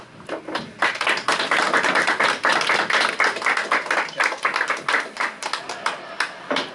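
A small group of people clapping in a small room. The clapping starts about half a second in, thins out and stops about six and a half seconds in.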